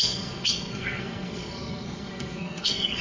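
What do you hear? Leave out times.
Small birds chirping and calling.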